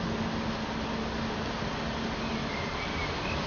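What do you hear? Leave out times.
Steady outdoor background noise of rain and wind.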